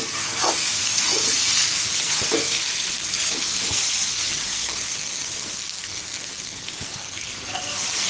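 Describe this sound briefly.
Masoor dal frying in oil in a karahi, a steady sizzle, while a spatula stirs and scrapes it with scattered clicks against the pan.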